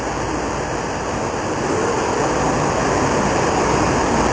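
Steady rushing noise, even and unbroken, with no clear pitch or distinct strokes.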